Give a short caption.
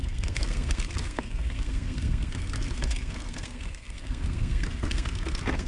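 Mountain bike riding fast down dirt singletrack: wind buffeting the camera microphone over the hiss of knobby tyres on dirt, with the bike rattling and clicking over bumps.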